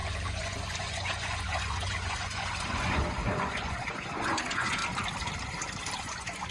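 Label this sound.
dripping whey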